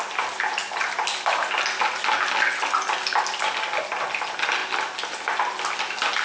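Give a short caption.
Hand whisk beating thin zlabia batter in a plastic bowl: quick, wet stirring strokes with taps against the bowl.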